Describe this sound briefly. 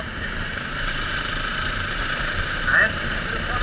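Four-stroke single-cylinder trail bike engine running on the move, heard from the bike itself with wind noise on the microphone.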